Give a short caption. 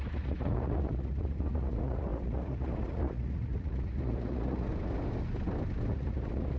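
Wind buffeting the microphone of an action camera mounted outside on a minibus carried by a car transporter, over the steady low rumble of the transporter truck. The noise is even throughout.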